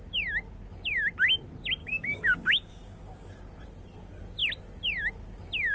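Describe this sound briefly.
A caged bimoli bulbul singing. It gives about six short bursts of quick, sharp, downward-slurred whistled notes, each burst a run of four to eight notes.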